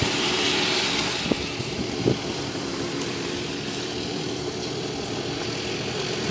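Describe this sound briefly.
Krone Big X 700 self-propelled forage harvester chopping maize, with a tractor running alongside.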